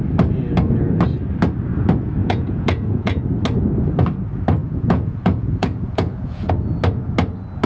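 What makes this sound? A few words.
hammer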